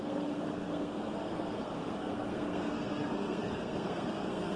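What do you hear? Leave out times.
MBTA Green Line Type 7 light-rail car beside the platform: a steady, loud rumble with a low hum that comes and goes.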